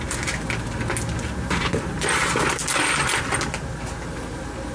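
Plastic bags of cast lead bullets being handled: a few sharp clicks as the bullets knock together, then a stretch of plastic crinkling with more clicks in the middle.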